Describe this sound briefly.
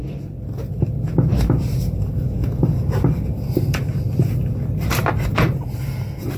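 Mallet tapping a stitch punch through leather for boot resoling.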